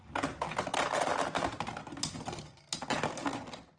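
Two Beyblade Burst spinning tops (Union Achilles and Judgment Joker) clashing in a plastic Beyblade stadium: a fast, dense rattle of clicks and knocks as the tops hit each other and the stadium walls. It dies away near the end as the tops stop and one is knocked apart into its parts.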